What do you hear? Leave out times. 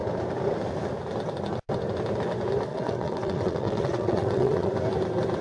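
Several classic racing motorcycle engines running together on a start grid, their pitch rising and falling as riders blip the throttles.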